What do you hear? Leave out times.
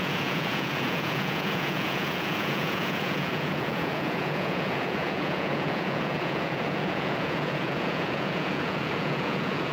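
Mountain stream water rushing and splashing over rocks in small cascades.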